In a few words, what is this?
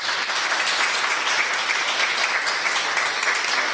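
audience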